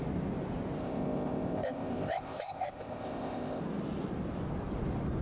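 Ocean surf washing on the beach with wind on the microphone, a steady rush of noise. About two seconds in, two or three short rising tones sound briefly.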